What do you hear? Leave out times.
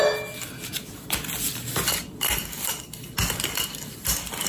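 A wooden rolling pin and hands working small rounds of empanada dough on a hard counter. About ten irregular sharp taps and knocks come as the pin is rolled, lifted and set down, and the dough edges are pressed.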